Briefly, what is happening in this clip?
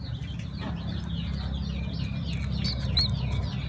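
A hatching chick cheeping continuously: rapid, high-pitched peeps, with scattered small clicks.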